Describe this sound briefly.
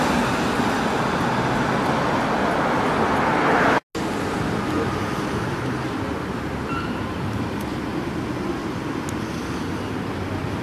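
Road traffic: cars driving by on a busy road.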